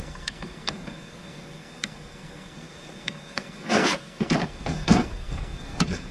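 Plastic tool cases clattering and clicking in a steel tool chest drawer, loudest about three and a half seconds in, then the drawer sliding shut near the end with a few knocks.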